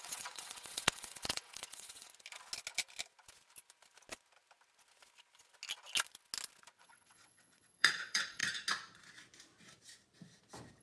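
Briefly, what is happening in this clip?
Scattered light metallic clinks and taps of hand tools and fittings as a carburetor is bolted back onto an engine's intake manifold.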